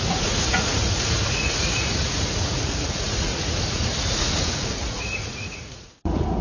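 Thin pork chops sizzling on a grill, a steady hiss, with a few short bird chirps over it. It fades out near the end.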